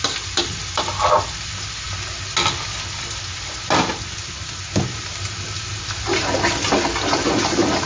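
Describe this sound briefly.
Beaten egg sizzling in hot oil in a non-stick wok and being stirred with a spatula.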